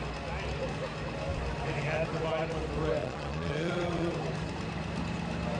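A green-and-yellow John Deere-style farm tractor's diesel engine running steadily while hitched to a tractor-pull sled, with an indistinct voice over it.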